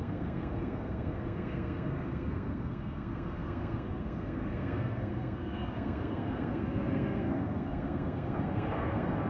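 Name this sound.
jet airliner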